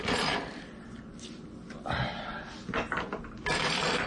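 Small metal antenna hardware (nuts, bolts, a U-bolt) being handled and set down on a wooden tabletop: scattered clinks and short rustles from the plastic parts bag, with a sharp click about three seconds in and a cluster of clinks near the end.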